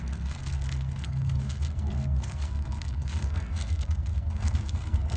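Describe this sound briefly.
Thin plastic food gloves crinkling, with wet squishing, as hands rub a pounded shallot, pepper and chili paste onto split lizardfish in a stone mortar. The crackle comes in irregular short bursts over a steady low hum.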